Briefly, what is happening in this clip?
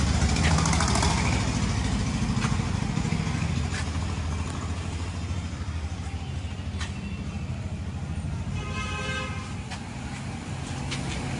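Mahindra 475 DI XP Plus tractor's diesel engine idling steadily.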